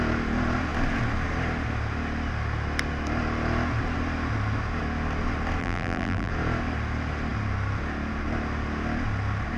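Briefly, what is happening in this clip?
Yamaha Ténéré 700's parallel-twin engine running under way at moderate speed.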